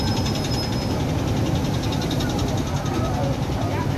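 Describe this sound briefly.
Busy city street: a steady hum of road traffic engines mixed with people's voices and chatter.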